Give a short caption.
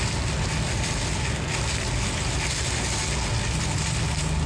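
A steady low rumble runs throughout, with faint crinkling and squelching from plastic-gloved hands squeezing spicy crab onto rice.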